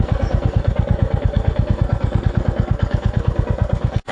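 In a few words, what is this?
motorcycle engine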